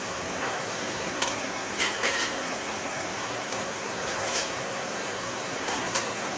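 Restaurant kitchen line in service: a steady rush of the ventilation hood, with scattered clinks and clatters of metal pans and utensils, one of them ringing briefly.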